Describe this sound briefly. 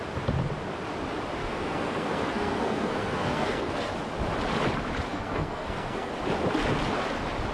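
Rushing white water of a shallow river rapid around an open canoe.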